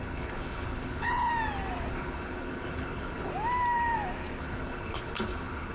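Young dilute tortoiseshell kitten meowing twice, two high mews a couple of seconds apart, the first falling away at its end, the second rising and then falling. Two sharp clicks follow near the end.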